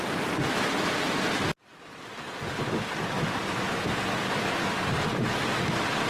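Heavy rain from a hurricane's first rain bands pouring steadily, with short gusts of wind rumbling on the microphone. About two seconds in the sound cuts out abruptly at an edit, then fades back up into the same rain.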